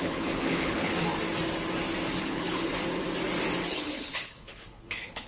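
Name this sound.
motor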